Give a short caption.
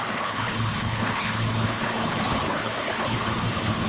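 Heavy diesel engine of earthmoving machinery running, its low note shifting in steps as the engine speed changes.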